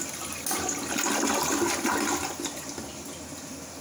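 Mansfield Alto toilet flushing: water rushes and swirls down the bowl, with a few louder surges between about a half and two and a half seconds in, then settles to a quieter steady rush as the flush ends.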